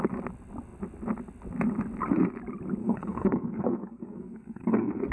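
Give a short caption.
Muffled sloshing and bubbling of river water around a camera held underwater, surging unevenly.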